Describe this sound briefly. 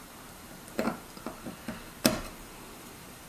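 Scattered small clicks and taps of metal tweezers prying at the plastic tabs under a PECO N scale turnout.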